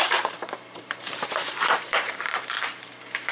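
Paper and plastic packaging being handled, rustling and crinkling in irregular crackles.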